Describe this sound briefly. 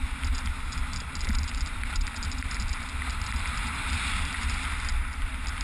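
Wind buffeting an action camera's microphone and the rolling hiss of a Peter Lynn Comp XR kite buggy's wheels over grass, with frequent small knocks and rattles from bumps.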